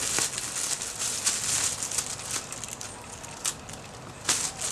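A clear plastic bag of dried green herbs crinkling and rustling as it is handled, with a few sharp knocks of a kitchen knife on a wooden cutting board.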